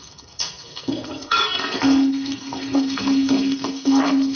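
Whole spices (dried red chillies, coriander seeds, cumin, peppercorns) dropped into a little hot oil in a kadai and stirred with a spatula: light sizzling with repeated scrapes and clinks of the spatula on the pan. There is a sharp clink about one and a half seconds in, and a steady low hum from about two seconds in.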